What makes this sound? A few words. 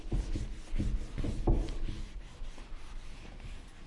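whiteboard eraser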